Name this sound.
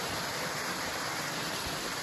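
stream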